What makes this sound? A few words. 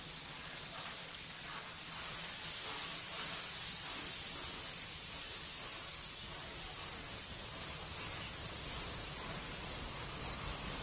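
steam locomotive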